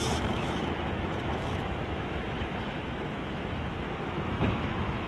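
Steady rushing noise of flowing river water.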